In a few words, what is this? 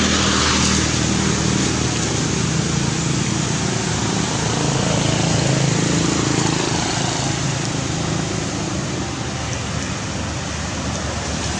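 traffic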